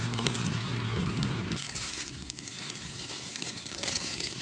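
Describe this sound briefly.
Footsteps crunching over rough, dry coral rock.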